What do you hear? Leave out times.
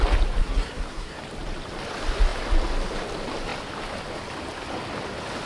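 Calm sea water washing and lapping against the rocks of a narrow cliff inlet, a steady hiss that swells and eases gently. A few low thumps come through.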